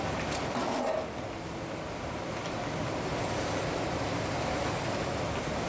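Steady rushing noise of a commercial kitchen's extractor hood and gas burners running, with a brief louder sound about half a second in.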